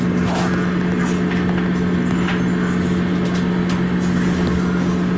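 A steady low hum, one strong tone with a few fainter ones above it, with faint scattered clicks and ticks over it.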